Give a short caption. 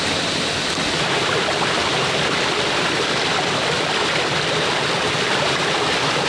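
Steady rush of running water, like a stream.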